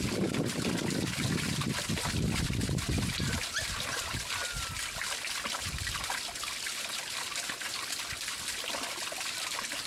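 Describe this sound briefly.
Shallow water trickling in a small stone-lined pond, with low splashes and knocks as hands work stones in the water.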